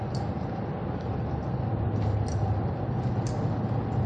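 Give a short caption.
Bangles clinking against each other and the steel bowl in sharp, irregular clicks, about eight of them, as a hand mixes grated raw papaya with spices. A steady background hum with a constant tone runs underneath.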